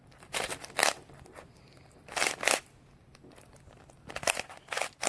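Plastic Rubik's cube being twisted by hand: short bursts of clacking and scraping as the layers turn, in three groups of two or three turns.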